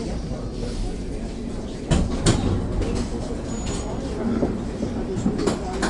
Riding the U-Bahn Mendelssohn-Bartholdy-Park - Gleisdreieck
Berlin, Germany